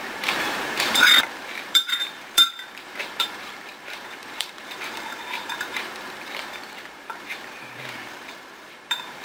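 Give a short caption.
Metal spoon clinking and scraping against a glass bowl.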